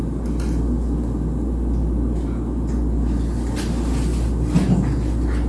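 Steady low background hum of a small room, with a few faint soft clicks and rustles from hands handling a thread and wire on a stone countertop.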